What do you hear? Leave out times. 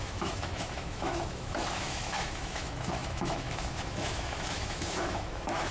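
Wooden spatula stirring and scraping rava kesari around a pan, with irregular soft knocks as it strikes the pan, while the just-added sugar melts into the semolina.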